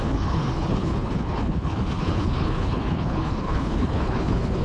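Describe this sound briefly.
Steady road and wind noise of a car driving along a motorway. The noise swells briefly several times, as of other traffic going by.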